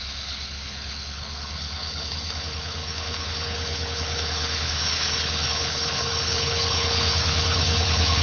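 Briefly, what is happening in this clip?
WDP4D diesel-electric locomotive approaching and passing close by.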